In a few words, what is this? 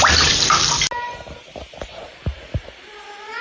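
bath water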